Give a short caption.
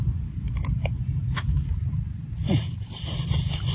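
A macaque biting and chewing corn kernels off the cob close to the microphone: scattered wet crunches and clicks over a steady low rumble.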